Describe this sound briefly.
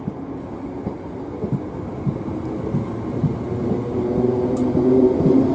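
A British Rail Class 321 electric multiple unit moving off along the platform, getting steadily louder, its wheels knocking over rail joints.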